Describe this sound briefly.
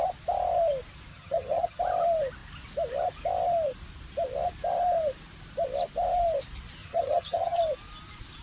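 Dove cooing.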